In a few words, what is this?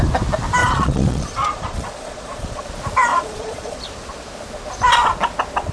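chicken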